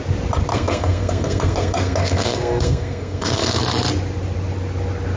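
Stick (arc) welding a stainless steel rod onto a wire barbecue grill: quick crackling clicks as the electrode is struck, then short bursts of arc sizzle, the longest lasting under a second just after three seconds in.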